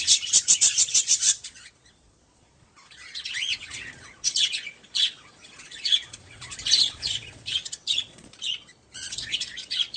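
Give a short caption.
A flock of budgerigars chattering and warbling, a dense stream of fast chirps with two brief lulls.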